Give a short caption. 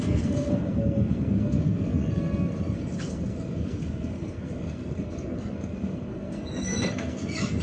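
BKM-60102 tram running along the rails, heard on board.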